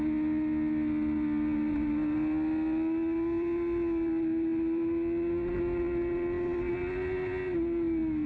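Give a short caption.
Kawasaki ZX-6R 636 inline-four engine running at high revs on track, its pitch rising and falling with the throttle.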